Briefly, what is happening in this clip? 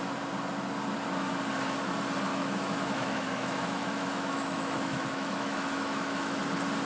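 1980 Case 1845 skid-steer loader's engine running steadily as it works.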